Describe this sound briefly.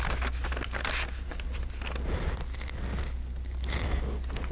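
Paintbrush bristles stroking paint onto a flat craft cutout: an irregular run of soft scratchy brush strokes, with occasional rustles of the kraft paper covering the table. A steady low hum runs underneath.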